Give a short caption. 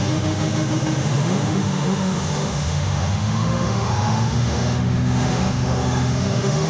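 Engines of several demolition-derby SUVs and small trucks running and revving at once, pitch rising and falling in overlapping sweeps over a steady low drone, with a few brief impacts from the cars ramming each other.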